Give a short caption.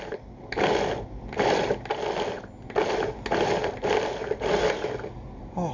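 Prolex electric mini chopper pulsing.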